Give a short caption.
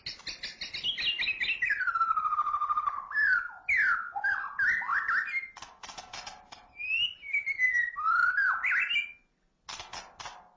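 White-rumped shama singing: phrases of clear whistled notes sliding up and down, mixed with quick rattling clicks. The phrases are broken by short pauses.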